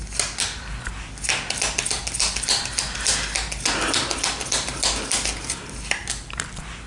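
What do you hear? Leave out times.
A deck of tarot cards being shuffled by hand.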